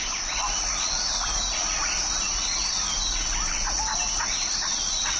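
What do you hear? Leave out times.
Rainforest ambience: a steady high-pitched drone under many short, falling chirping animal calls.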